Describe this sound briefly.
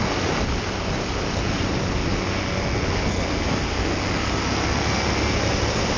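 Paramotor engine and propeller running steadily in flight, a constant drone under heavy wind rush on the microphone.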